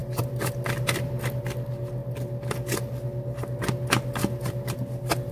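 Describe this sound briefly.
A deck of tarot cards being shuffled by hand.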